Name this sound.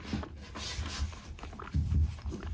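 kitten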